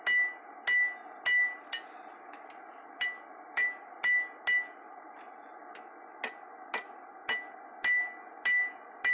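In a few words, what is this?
hammer on anvil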